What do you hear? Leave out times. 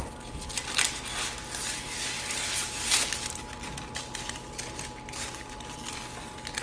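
Parchment paper crinkling and rustling as it is handled and trimmed with kitchen scissors.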